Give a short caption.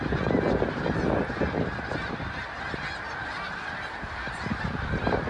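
A huge flock of snow geese calling all at once, a dense, unbroken din of many overlapping goose calls, with wind buffeting the microphone now and then.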